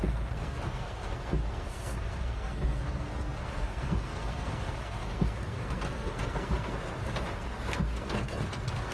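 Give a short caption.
Road noise heard from inside a moving car on a wet road: a steady low rumble of engine and tyres with small scattered ticks.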